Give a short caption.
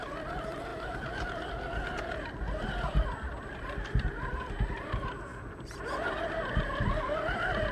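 An RC crawler's 55-turn brushed electric motor and geared drivetrain whining as it drives through mud, the pitch wavering up and down with the throttle.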